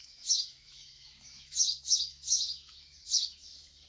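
Small birds chirping: five short, high chirps, three of them in quick succession in the middle, over a faint steady background hiss.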